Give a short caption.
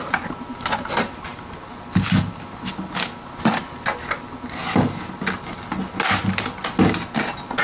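A stamped sheet-metal DIN sleeve being slid and worked onto a car stereo receiver's metal chassis: irregular metal clicks and taps.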